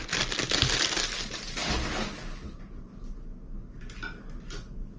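Plastic packaging crinkling and crackling as it is handled for about two and a half seconds, then a few faint rustles and clicks.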